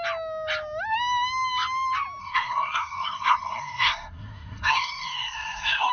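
Two small dogs howling together, with short yips breaking through. There are two long howls: the first fades out about four seconds in, and the second starts again half a second later.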